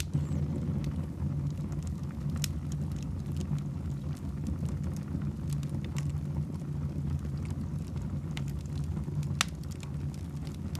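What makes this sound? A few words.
fire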